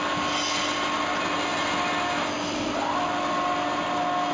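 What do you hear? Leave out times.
Evashred EV110E Panther shredder running through a foam rubber bale.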